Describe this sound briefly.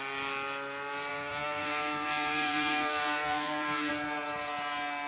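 Evolution 20cc GX2 two-stroke gas engine on a Hangar 9 Ultra Stick model plane in flight, turning a 15x6 propeller. The engine note swells and sinks in pitch.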